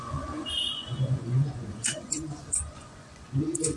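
Close-miked chewing and wet mouth clicks of a person eating rice and curry by hand, with a few sharp clicks about two to three seconds in.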